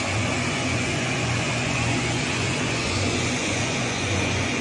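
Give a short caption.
Robland NZ 3200 panel saw with its main saw and scoring saw running free, no cut, giving a steady motor hum and blade whine; both saw spindles have freshly replaced bearings.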